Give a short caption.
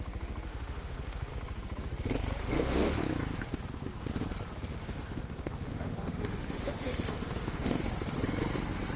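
Trials motorcycle engine running low and steady.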